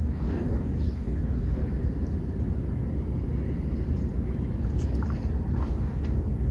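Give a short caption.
Steady low outdoor rumble with a few faint, scattered clicks and ticks.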